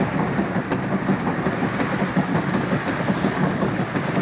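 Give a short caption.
Heavy rain pouring down onto a street under floodwater: a steady, even hiss of falling rain and running water with no breaks.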